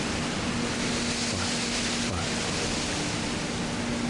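Steady rushing background noise with a low steady hum from a meditation soundscape bed, under a calm voice softly saying 'flap, flap'.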